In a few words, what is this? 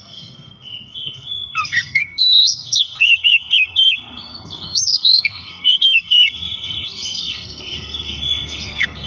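magpie-robin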